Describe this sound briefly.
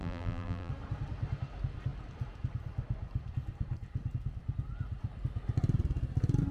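An Indian Railways electric locomotive and its express passenger coaches pass fast over a level crossing.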